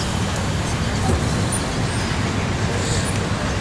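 Steady city traffic ambience: a continuous low rumble of road vehicles, with a brief louder swell about a second in.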